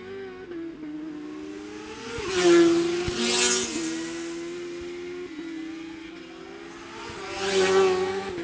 Scarborough, UK - motorcycle road racing 2017 ... 600 ...
600cc practice ... even numbers ... Bob Smith Spring Cup ... Olivers Mount ... Scarborough ... open lavalier mics clipped to sandwich box ...
22 April 2017